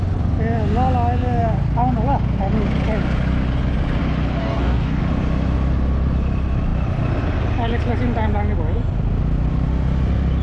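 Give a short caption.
Steady low rumble of street traffic and wind buffeting the microphone, with a man talking on a phone in short stretches over it.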